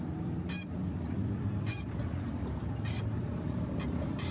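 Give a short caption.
A vehicle engine runs steadily.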